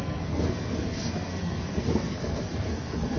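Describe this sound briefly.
Caterpillar C13 diesel engine of a 2009 NABI 40-SFW transit bus running, heard from the rear seats inside the bus as a steady low drone that gradually gets quieter.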